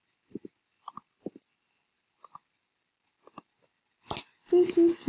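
Scattered faint clicks from a computer mouse, mostly in quick pairs, then one sharper click. Near the end a woman hums a few notes.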